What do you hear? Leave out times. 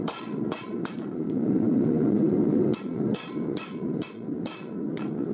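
Hand hammer forging a red-hot knife blade made from a steel file on an anvil.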